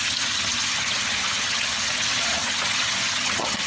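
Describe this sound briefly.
Garlic sizzling in hot oil in a nonstick wok, stirred with a spatula that clicks against the pan now and then.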